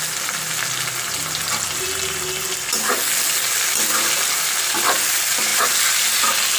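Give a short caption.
Sliced onions, tomatoes and green chillies sizzling in hot oil in a metal wok as a metal spatula stirs them, with a few sharp clicks of the spatula against the pan.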